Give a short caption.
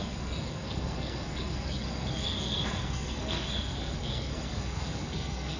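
Outdoor ambience.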